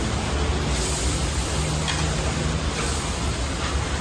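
Chunks of meat frying in ghee in a large steel pan, a steady sizzle, with the ladle scraping and knocking against the metal a few times as the meat is stirred.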